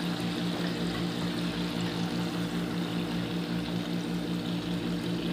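Murukku deep-frying in hot oil: a steady bubbling sizzle, over a steady low hum.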